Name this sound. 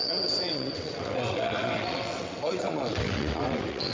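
basketball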